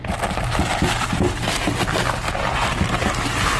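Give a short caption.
Tissue paper crinkling and rustling as a hand pulls it out of a paper shopping bag.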